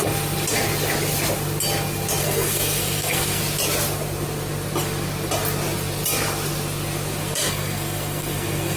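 Chicken in curd and biryani masala sizzling in a metal kadai while a spatula stirs it, at the sautéing (kasa) stage. About once a second the spatula clinks or scrapes on the pan, the loudest strikes about two-thirds of the way through.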